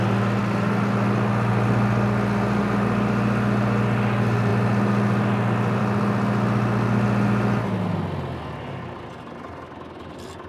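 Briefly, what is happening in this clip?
John Deere farm tractor engine running steadily as the tractor drives across a field.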